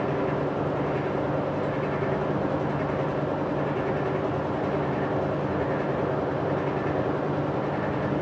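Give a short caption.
Bench-mounted machine jigsaw (scroll saw) running steadily with a constant hum, its blade reciprocating as a small piece of wood is fed through it and cut.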